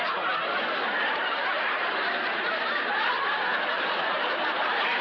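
Sitcom audience laughter: many people laughing together in a long, steady swell.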